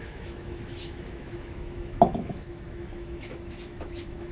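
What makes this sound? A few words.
clay bowl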